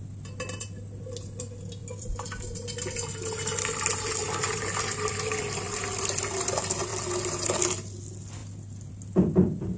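Hot water poured in a stream into an empty metal cooking pot, splashing and filling for about seven seconds before stopping abruptly. A couple of brief knocks follow.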